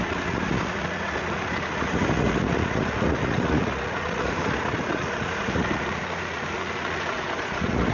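Heavy diesel engines running steadily at low revs, a wheel loader manoeuvring with a truck standing by, with wind buffeting the microphone and growing louder near the end.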